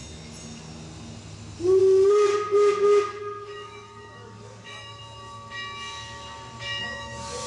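Steam locomotive whistle: one long blast followed by two short toots, then steam hissing that grows louder near the end.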